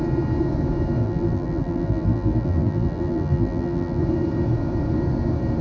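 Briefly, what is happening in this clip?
Cabin noise inside a Boeing 737-800 in its climb after takeoff: a steady rumble of the CFM56-7B engines and rushing air, with several steady whining tones over it.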